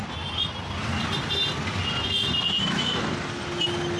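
Busy street traffic: engines of auto-rickshaws, motorbikes and cars running past at close range, with a steady held tone near the end.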